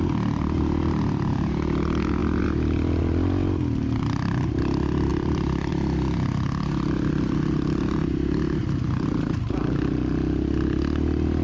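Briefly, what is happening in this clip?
Dirt bike engine heard from on the bike during a slow trail ride, its pitch rising and falling as the throttle opens and closes.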